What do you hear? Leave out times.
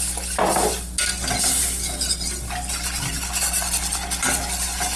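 Wire whisk stirring milk into a butter-flour roux in a stainless steel saucepan, with irregular clinks and scrapes against the pan and a light sizzle.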